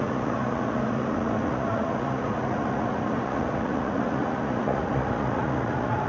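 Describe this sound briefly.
Running noise of a Meitetsu 6000 series resistance-controlled electric train.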